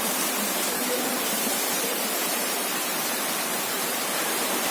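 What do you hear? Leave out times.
Heavy rain falling steadily, an even, dense hiss of drops on wet pavement and standing water.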